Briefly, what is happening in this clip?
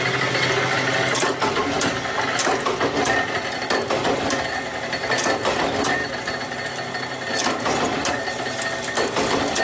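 Mechanical power press running, its die punching small bush blanks out of old tyre rubber.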